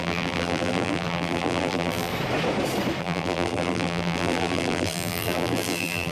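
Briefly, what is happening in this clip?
A Japanese level-crossing warning bell rings in a steady repeating pattern as a JR Freight EF210 electric locomotive and its long container freight train approach.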